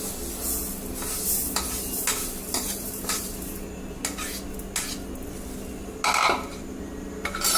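A metal spoon scrapes and taps against a plastic bowl as roasted grains are tipped into a steel mixer-grinder jar. It makes a string of light clicks and ticks, with a louder clatter about two-thirds of the way through.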